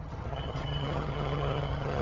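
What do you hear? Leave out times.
Wind buffeting the microphone of a motorcycle riding through town at about 40–45 km/h, a steady low rumble over the engine and traffic.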